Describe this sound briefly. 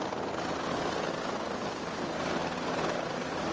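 Turbine tour helicopters running on a helipad: a steady, loud rush of rotor and turbine noise with faint low engine tones underneath, unchanging throughout.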